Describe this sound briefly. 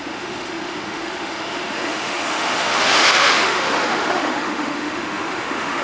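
A motor vehicle passing close by.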